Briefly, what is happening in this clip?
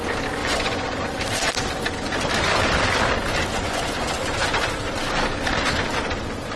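Road vehicle driving, with a steady engine and road hum that swells a couple of times, and a few sharp clicks.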